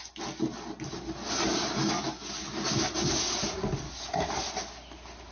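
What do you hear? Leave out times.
Cardboard boxes being handled and rummaged through: irregular rustling and scraping of cardboard.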